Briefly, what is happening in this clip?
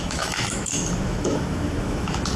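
Scattered sharp plastic clicks and knocks, some in quick pairs and triples, from handling a toy remote-control car and its remote while opening the battery compartments.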